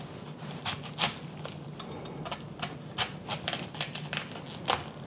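Santoku knife cutting the core out of half a head of cabbage on a wooden board: irregular crisp crunches and clicks, the sharpest about a second in, about three seconds in and just before the end.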